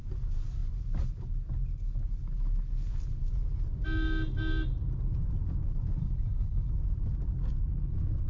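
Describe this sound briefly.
Low, steady engine and tyre rumble inside a Maruti Suzuki Ciaz's cabin as it creeps along at low speed. Short car-horn honks cut in.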